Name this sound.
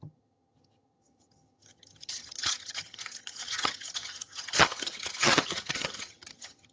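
foil wrapper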